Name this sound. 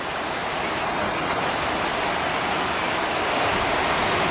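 ocean surf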